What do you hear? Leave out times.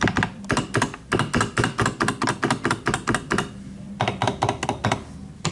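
Typing on a Mikit MK72 mechanical keyboard with TTC Gold Brown Pro tactile switches and ABS keycaps: a fast, steady run of keystroke clacks.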